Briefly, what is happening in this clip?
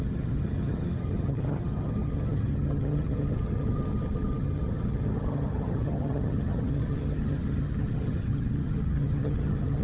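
Can-Am Outlander 1000 ATV's V-twin engine running steadily as it rides along a dirt trail, heard from on board.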